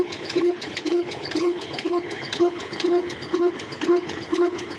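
Old Ruston single-cylinder diesel engine running at a slow, even beat of about two firing strokes a second, each with a sharp knock, while it drives the flour-mill grinders by flat belts.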